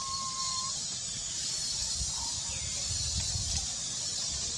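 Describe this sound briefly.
A young macaque's thin, whistle-like coo call.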